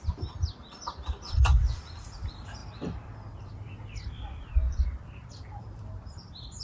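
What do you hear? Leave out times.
Small birds chirping outdoors.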